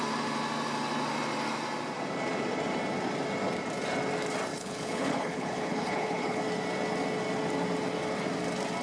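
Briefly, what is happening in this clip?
Ploeger AR-4BX self-propelled potato harvester running, its engine and drives giving a low drone under a steady whine.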